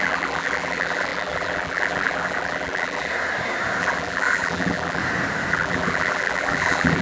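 Crows cawing repeatedly against a steady outdoor background noise.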